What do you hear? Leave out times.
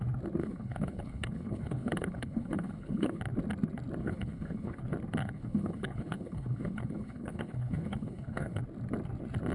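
Wind buffeting and road rumble on the microphone of a camera mounted on a mountain bike rolling over rough wet asphalt. It is a steady, loud noise with frequent small rattles and clicks.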